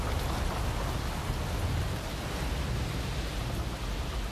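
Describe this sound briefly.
A thunderstorm recording.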